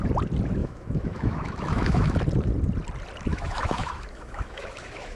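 Wind rumbling on the microphone, with small waves lapping and clicking against shoreline stones; the wind eases about halfway through.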